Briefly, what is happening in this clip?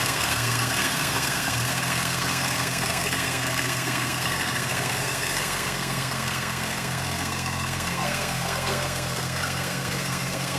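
Mini excavator's small diesel engine running steadily while the machine crawls and digs.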